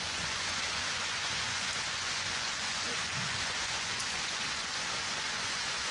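Steady even hiss of outdoor background noise, with a few faint ticks and one small click near the end.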